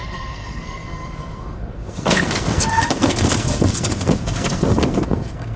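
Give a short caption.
A vehicle's steady hum.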